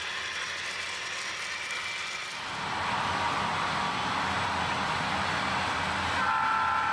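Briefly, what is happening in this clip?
Model diesel locomotive sound system blowing a multi-chime air horn: short chords early on.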